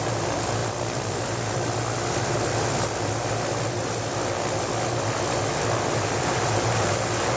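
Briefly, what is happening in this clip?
Small turbine helicopter (Hughes 500 type) running close by.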